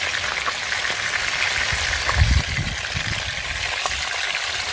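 Lobster tails frying in hot oil in a pot: a steady sizzle with scattered small crackles. A brief low rumble comes about halfway through.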